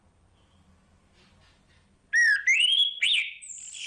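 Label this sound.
thrush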